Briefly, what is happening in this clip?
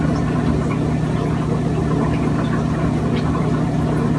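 Steady low hum of running aquarium equipment, with faint trickling and bubbling water from the filter.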